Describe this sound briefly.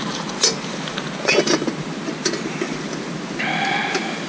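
Irregular light clicks, clinks and knocks of objects being handled.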